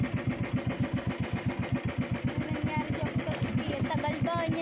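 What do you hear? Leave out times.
Engine of a motorized outrigger fishing boat running steadily at cruising speed.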